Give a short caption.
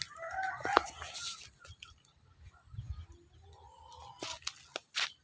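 Chickens clucking faintly in short calls, with a few short sharp clicks.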